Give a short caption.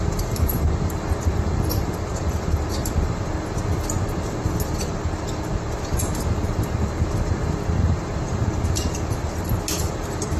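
Wood fire burning in a fireplace: irregular small crackles and a few sharper pops over a low, steady rumble of the flames.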